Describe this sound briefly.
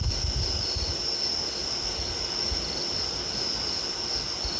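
Crickets chirping in a steady high-pitched chorus.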